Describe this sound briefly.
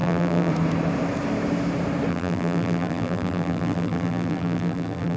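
Large truck's engine running as it pulls away.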